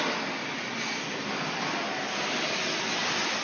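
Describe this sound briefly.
Loud, steady din of a metalworking factory floor making stainless steel hardware, with many machines running at once, metal clattering and a couple of brief high squeals.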